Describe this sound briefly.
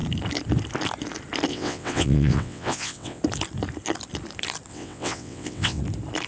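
Close-miked eating of schezwan noodles: wet chewing and slurping with many sharp clicky mouth sounds and a few heavier swells.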